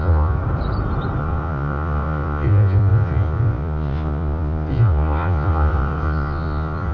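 Steady road and engine noise inside a car cruising at highway speed, with a low male voice heard over it.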